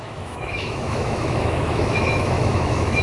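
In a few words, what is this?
bus engine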